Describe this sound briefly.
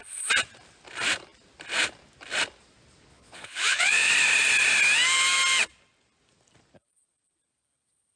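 Makita 36V (18V X2) brushless cordless pole saw with its chain running through a fallen log, a steady electric whine.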